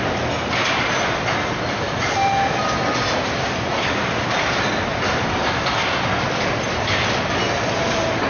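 Assembly-line noise on a truck chassis line: a steady machinery din, broken every second or so by short clanks and bursts of hiss, with a longer hiss near the end and a few brief high tones.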